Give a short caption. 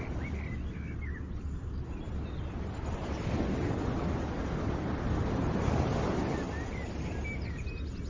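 Background outdoor ambience.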